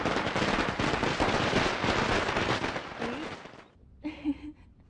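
A hanging string of Chinese firecrackers going off in a dense, rapid crackle of bangs that dies away about four seconds in. A short voice is heard near the end.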